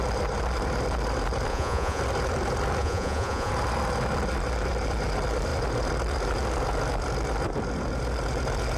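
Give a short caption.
Luge cart rolling fast down a concrete track: a loud, steady rumble of the wheels with wind buffeting the action camera's microphone.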